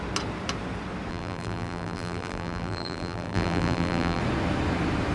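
Steady rumble of road traffic, with two sharp metal clicks about half a second in from the vendor's knife and spatula against the cast-iron baking molds. The traffic rumble jumps louder about three and a half seconds in.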